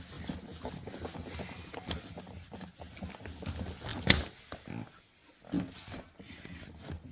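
Cloth rubbing over the plastic body of a Henry vacuum cleaner, with soft handling noises from its hose and wand being moved and a single sharp knock about four seconds in. The vacuum is not running.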